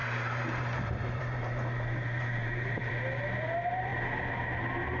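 Sendai Subway 1000 series train pulling away from a station: its Mitsubishi IGBT-VVVF inverter and traction motors give a whine that rises in pitch from about two and a half seconds in, over a steady low hum, with a single knock about a second in.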